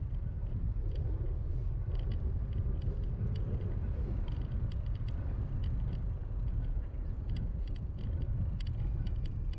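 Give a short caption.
Wind buffeting the microphone of a bike-mounted action camera while cycling, with scattered clicks and rattles from the bicycle running over brick paving.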